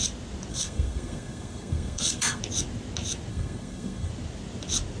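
Pastel pencil making short, light strokes on Pastelmat paper: a handful of faint scratches, with a quick cluster about halfway through, as fine white hairs are flicked in.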